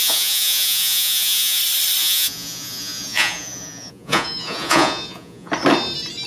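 Instant Pot Duo Mini's steam release valve venting the pressure left after a 10-minute natural release: a steady, loud hiss that stops abruptly about two and a half seconds in. Then several clicks and knocks, some with a short ring, as the pressure-cooker lid is handled and opened.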